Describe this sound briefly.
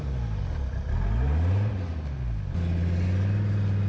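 1985 Toyota pickup's engine working the truck through deep snow, its tyres spinning.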